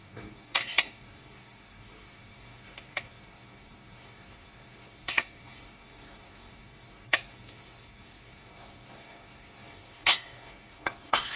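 A metal spoon clinking against a bowl: several sharp, separate clinks a couple of seconds apart, then a quick run of them near the end, as sugar syrup is spooned over a sponge cake layer.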